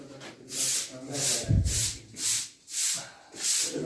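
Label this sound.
footsteps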